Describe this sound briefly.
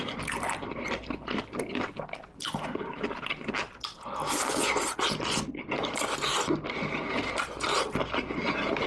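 Close-miked eating of instant ramyeon with Vienna sausages and dumplings: chewing and biting with wet mouth clicks, and loud slurps of noodles.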